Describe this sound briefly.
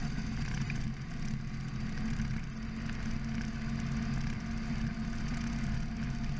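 Sidecar motorcycle's engine running steadily as it rides along the road.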